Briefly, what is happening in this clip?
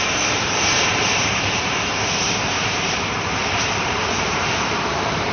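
Jet engines of a taxiing Boeing 737 running at low thrust: a steady rush with a thin high whine.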